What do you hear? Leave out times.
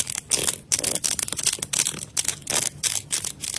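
Hands squishing slime, with close crackling and popping.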